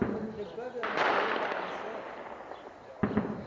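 Weapons fire during fighting: a sharp bang about a third of half a second in, a louder bang just after half a second in that dies away over about a second, and another sharp bang near the end. Faint voices are in the background.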